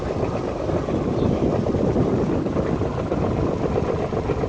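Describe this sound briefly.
Stainless-steel vibratory screener running while sifting breadcrumbs.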